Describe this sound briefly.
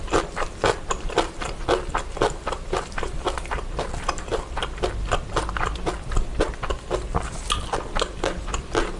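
Close-miked eating of a thick gimbap filled with pork belly, lettuce and a whole cheongyang chili, along with kimchi: continual crunching, chewing and wet mouth clicks.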